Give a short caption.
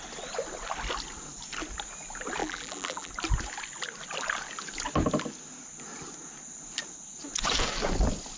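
Kayak paddling: the paddle dipping and splashing in the water with light knocks on the hull.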